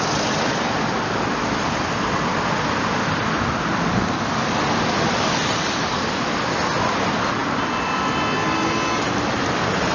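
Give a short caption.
Steady traffic on a busy road: cars and motorcycles driving past close by, each passing vehicle swelling the tyre and engine noise.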